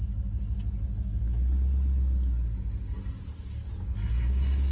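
Car engine running through its newly fitted exhaust, giving a loud, deep, steady rumble that eases briefly about three and a half seconds in.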